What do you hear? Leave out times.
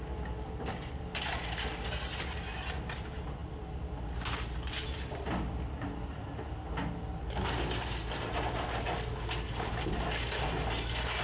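Hydraulic excavator demolishing a building wall: repeated cracking and crashing of breaking wall material and falling debris.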